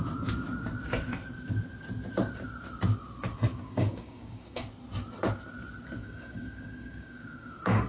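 Knife cutting a log of dough into portions on a kitchen worktop: scattered light taps and handling noises, then a sharp knock about seven and a half seconds in as the blade strikes the worktop. A faint high tone slowly rises and falls twice in the background.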